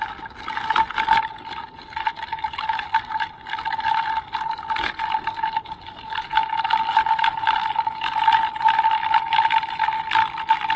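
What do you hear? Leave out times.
Electric drive motor of a GoGo ultralight mobility scooter whining at a steady pitch as it drives, with frequent knocks and rattles from its solid tyres jolting over the rough road surface.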